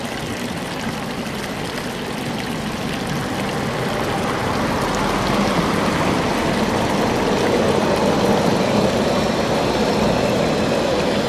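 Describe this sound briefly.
Street traffic along a tram line.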